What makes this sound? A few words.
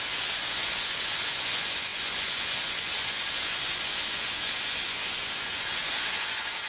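refrigerant leak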